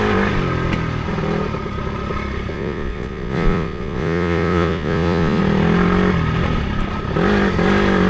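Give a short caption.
Dirt bike engine revving up and down as the throttle is opened and eased off over and over while riding a rough trail.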